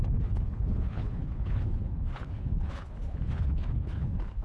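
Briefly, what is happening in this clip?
Footsteps on gravel, with gusts of wind rumbling on the microphone.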